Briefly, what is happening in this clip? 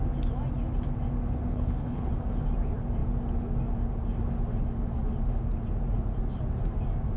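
Road noise heard inside a car cruising at highway speed: a steady rumble of tyres and engine.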